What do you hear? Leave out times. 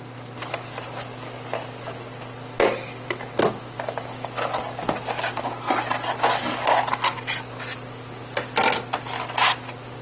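Cardboard retail box being handled and opened on a table: scattered rustling scrapes and sharp knocks.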